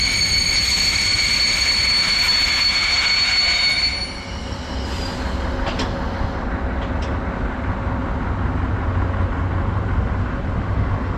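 Class 471 electric multiple unit running along the track: a steady high-pitched squeal over low rumbling that cuts off suddenly about four seconds in, then lower running noise with a few sharp clicks.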